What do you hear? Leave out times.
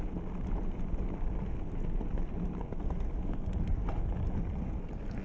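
Wind buffeting the microphone of a mountain biker's camera while riding along a gravel trail, a steady heavy rumble with a few faint clicks from the bike and tyres.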